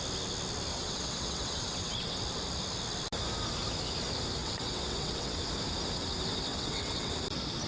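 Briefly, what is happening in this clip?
Crickets and other night insects chirring steadily in several high-pitched layers over faint outdoor background noise.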